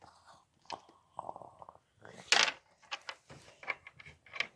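Handling noise from a plastic toy stable and figures: a string of light clicks and knocks with brief rustles, the loudest a short rush of noise about two and a half seconds in.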